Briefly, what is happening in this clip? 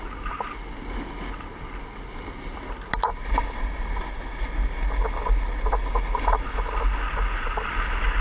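Snowboard sliding down packed, groomed snow: a continuous scraping hiss that swells and eases in long stretches over a steady low rumble.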